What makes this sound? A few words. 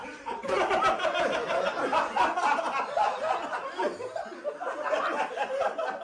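laughter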